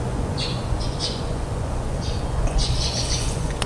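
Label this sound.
air blow gun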